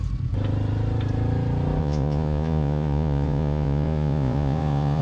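Polaris RZR side-by-side being winched up out of a deep mud rut: a steady motor drone that steps up suddenly about half a second in and holds at an even pitch as the machine climbs under the winch's pull.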